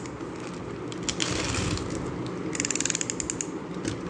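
Snap-off utility knife's blade being pushed out, its slider ratcheting in a rapid, even run of clicks for about a second near the end. A brief rustle of the plastic mailer comes before it.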